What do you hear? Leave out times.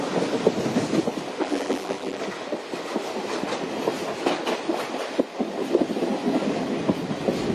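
Train running along the track, wheels clattering over rail joints with a steady rumbling rush and scattered sharp knocks.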